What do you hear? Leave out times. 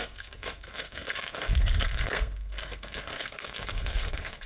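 Wrapper of a 1990/91 Pro Set soccer card pack being torn open and crinkled by hand.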